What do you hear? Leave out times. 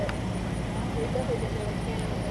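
Indistinct chatter of distant voices over a steady low outdoor hum, with no clear words.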